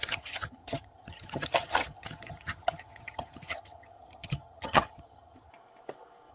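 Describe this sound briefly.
Foil trading-card packs crinkling and rustling as they are handled, pulled from a cardboard hobby box and laid on a table. Quick crackles and clicks come thick and fast.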